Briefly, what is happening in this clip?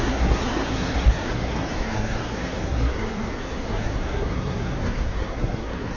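Whitewater rushing and splashing around an inflatable kayak running riffles and small rapids, with low irregular rumbles underneath.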